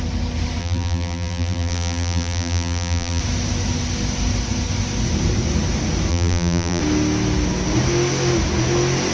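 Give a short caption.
Twin-turbocharged SMX ProMod V8 running at low revs on an engine dyno, a steady loud rumble.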